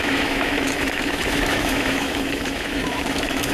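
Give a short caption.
Mountain bike riding down a dirt singletrack: tyres rolling over the dirt and the bike rattling, with sharp knocks over bumps a few times, over a steady buzz.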